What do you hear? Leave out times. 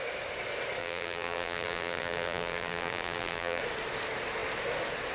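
Three-rail O-scale model freight train's boxcars rolling steadily past on metal track, the wheels running over the rails.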